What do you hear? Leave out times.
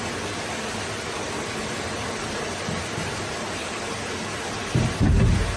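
Steady rushing hiss of water running down an anthracite mine slope.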